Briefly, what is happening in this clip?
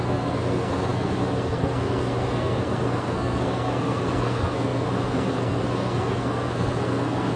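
Interior running noise of a Mexico City Metro NM-79 rubber-tyred train: a steady rumble with a constant low hum, heard from inside the carriage.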